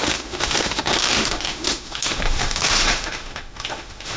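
Clear plastic bag crinkling and rustling in irregular spells as a milled aluminium chassis plate is pulled out of it, dying down near the end.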